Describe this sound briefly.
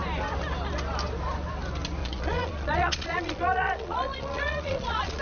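Armored medieval melee: several voices shouting and yelling over the fight, with sharp clanks of steel weapons and plate armour striking now and then. A steady low hum runs underneath.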